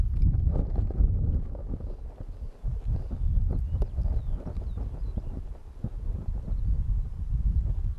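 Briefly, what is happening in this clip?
Wind buffeting an outdoor microphone: a loud low rumble that comes and goes in gusts, with several brief lulls.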